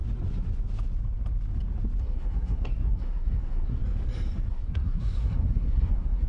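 Road noise inside a car driving on a snow-covered forest road: a steady low rumble of tyres and engine, with a few faint clicks and knocks scattered through it.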